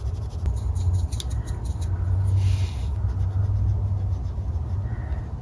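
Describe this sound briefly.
Fine paintbrush drawing paint along watercolour paper in short strokes.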